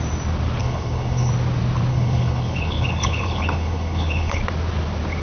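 A few small sharp clicks as the fuel line with its inline fuel filter is handled and fitted, the loudest near the end, over a low steady hum. Birds chirp briefly in the background a little past halfway.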